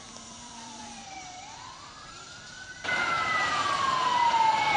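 Emergency vehicle siren wailing in slow sweeps, falling, rising and falling again, with a fainter second siren above it. The street noise under it jumps much louder about three seconds in.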